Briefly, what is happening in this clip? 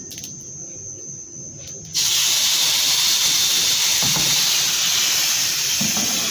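A hot cast-iron grill pan hissing with olive oil.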